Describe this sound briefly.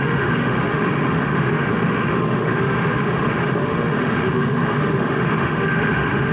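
Amateur HF receivers (Icom IC-7300 on 80 m, Flex-6600M on 40 and 20 m) giving out steady, rough static with a low buzz, the band noise heard across all three frequencies. The owner assumes it is power-line noise; it is present whenever things are dry and goes quiet in rain.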